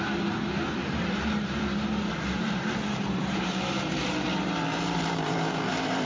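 Grand Prix racing hydroplanes running at full speed, a steady engine drone with rushing spray hiss. It grows louder over the last few seconds as the lead boat passes close.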